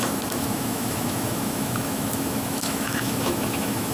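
A few faint, small ticks and clicks of a precision screwdriver turning out a tiny Phillips screw inside an opened iPhone 7, over a steady low room hum.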